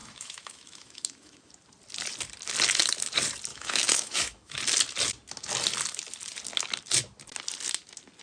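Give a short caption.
Hands squishing and pressing slime, a steady stream of sticky pops, squelches and crackles.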